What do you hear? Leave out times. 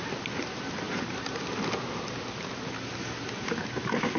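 Light rustling and crackling of dry stalks over a steady faint hiss.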